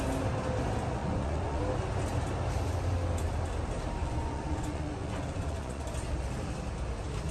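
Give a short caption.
Scania L94UB bus heard from inside the passenger cabin while driving: a steady engine and road rumble.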